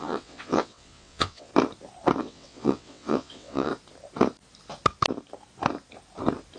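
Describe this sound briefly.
Close-miked biting and chewing of chalk.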